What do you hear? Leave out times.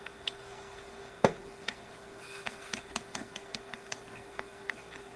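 Chopsticks knocking against a ceramic rice bowl as rice is scooped up.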